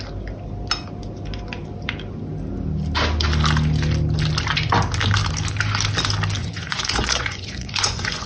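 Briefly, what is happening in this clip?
Sticky glitter slime mixed with beads and buttons being squeezed and kneaded by hand over a glass bowl: wet crackling and popping clicks.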